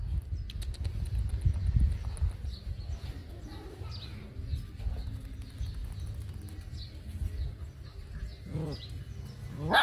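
Small birds chirping now and then over a low rumble, with a short, loud, voice-like cry near the end.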